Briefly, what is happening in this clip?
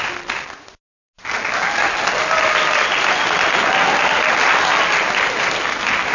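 Crowd applauding, with a few voices calling out over the clapping.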